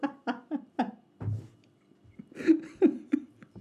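Laughter in rapid pulses, about four a second, fading out after about a second, then a second, shorter burst of laughter near the end.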